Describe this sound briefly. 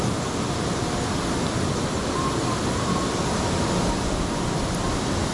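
Steady rush of flowing river water, loud and low-heavy.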